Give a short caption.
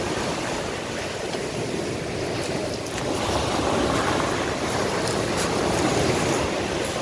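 Sea surf breaking and washing up a pebble beach, the rush of water swelling and easing with each wave.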